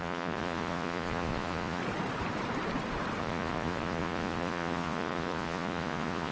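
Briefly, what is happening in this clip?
Small mountain stream tumbling over rocks in a shallow riffle: a steady, even rush of water.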